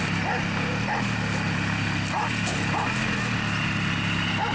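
Dog yelping and barking excitedly in short repeated calls, about one or two a second, over a steady motor drone.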